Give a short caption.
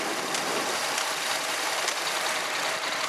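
Honda NC700X parallel-twin motorcycle under way, its engine mixed with steady wind and road noise on a bike-mounted camera.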